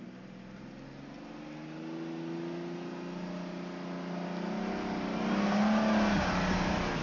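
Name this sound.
SUV engine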